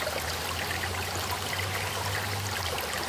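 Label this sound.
stream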